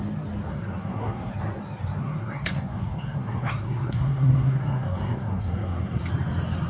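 Steady high-pitched chirring of insects, with a low steady hum underneath and a few faint sharp clicks.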